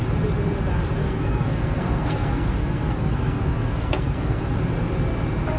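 Steady low rumble inside the cabin of a McDonnell Douglas MD-88 taxiing, its rear-mounted Pratt & Whitney JT8D engines at idle, with a couple of faint clicks.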